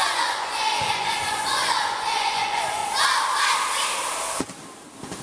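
Many children's voices shouting a cheer together, loud and continuous, cutting off abruptly about four seconds in with a sharp knock, followed by a few scattered thumps.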